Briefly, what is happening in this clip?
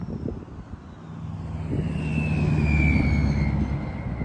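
A motor vehicle passing close on the street.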